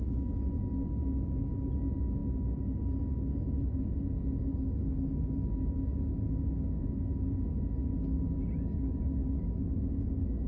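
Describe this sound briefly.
Cabin sound of an Airbus A320neo's CFM LEAP-1A engines running at takeoff thrust: a steady loud drone with a thin high whine, carrying through the takeoff roll and lift-off into the initial climb.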